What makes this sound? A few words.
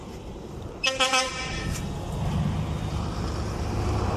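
vehicle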